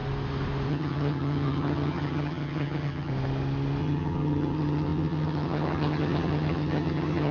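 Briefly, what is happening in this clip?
Suzuki GSX-R1000 inline-four with an Akrapovic full exhaust, running at a fairly steady cruise under a heavy rush of wind noise.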